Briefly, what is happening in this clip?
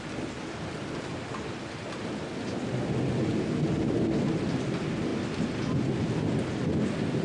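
Thunderstorm: rain falling steadily while thunder rumbles again and again.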